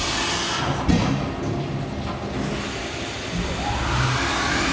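Fadal CNC mill between cuts: a sharp knock about a second in, then the spindle spins up from about three and a half seconds in, a rising whine.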